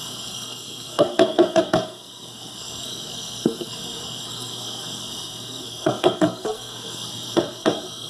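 Silicone spatula knocked against metal bakeware to shake off chocolate cake batter: a quick run of about five sharp knocks, a single knock, another run of four, then two more, each ringing briefly.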